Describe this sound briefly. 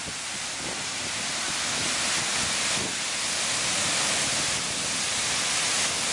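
Rushing water of waterfalls, a steady loud hiss, with wind buffeting the microphone in low gusts.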